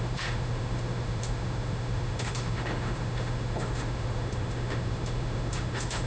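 Scattered light clicks and taps of a paintbrush handled against a flexible plastic paint palette, about half a dozen at uneven intervals, the sharpest about six seconds in, over a steady low hum.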